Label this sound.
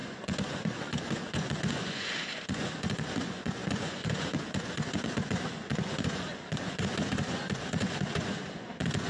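fireworks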